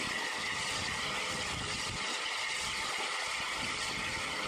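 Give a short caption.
Steam locomotive standing at the platform with a steady hiss of escaping steam.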